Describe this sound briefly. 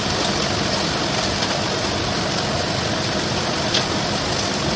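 Steady background hiss, even in level throughout.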